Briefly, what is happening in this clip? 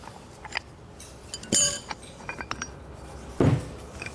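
Three sharp metallic clanks among lighter clicks and taps.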